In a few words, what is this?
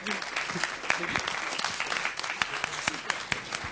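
applause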